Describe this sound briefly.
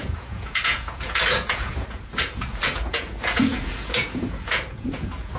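Handling noise from a handheld camera being moved.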